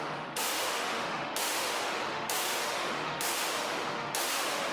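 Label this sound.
pistol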